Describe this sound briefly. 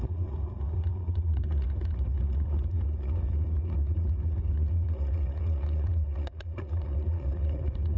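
Loud, steady low rumble of wind buffeting and trail vibration picked up by a handlebar-mounted camera on a mountain bike riding fast over dirt singletrack, with scattered knocks and rattles from bumps.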